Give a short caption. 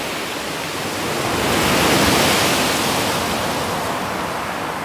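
Small waves breaking and washing up a pebble beach.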